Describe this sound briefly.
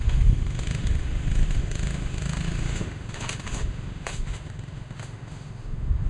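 Murray go-kart's engine running at a distance as the kart drives, under a low rumble on the microphone.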